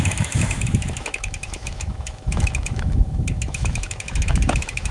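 Gusty wind rumbling on the microphone while a loaded mountain bike is pushed and carried up a rocky trail, with a few short knocks from the bike. A faint, fast, high chirring runs underneath.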